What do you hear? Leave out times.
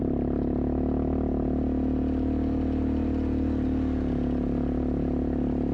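Off-road vehicle engine heard from on board while riding a dirt trail, running at a steady drone.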